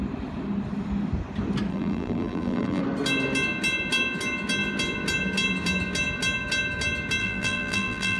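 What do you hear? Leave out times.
Low rumble of a passing train.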